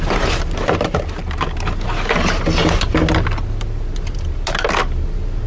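Hands rummaging through a box of toiletries and packaging: plastic items clacking and rustling, with several sharp clicks spread irregularly through it.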